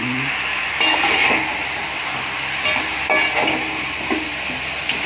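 Chicken pieces sizzling in hot oil in a metal pan while a perforated metal ladle stirs them. The ladle scrapes against the pan a few times, twice about a second in and twice about three seconds in.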